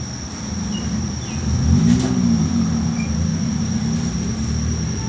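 A motor vehicle's engine running, its pitch rising and then falling about two seconds in, with a steady high-pitched whine underneath.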